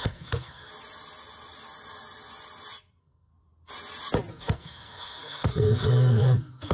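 Start attempt on a homemade valveless propane pulse jet: compressed air hissing through the engine, broken by sharp snaps and pops, with a low buzzing drone setting in over the last couple of seconds.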